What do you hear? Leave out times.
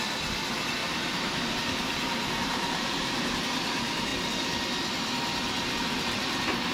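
Band sawmill ripping lengthwise through a large mahogany log: the blade cutting with a steady, even hiss over the running machine.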